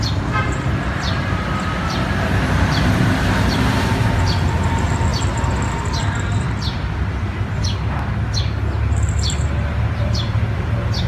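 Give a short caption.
Steady rumble of road traffic.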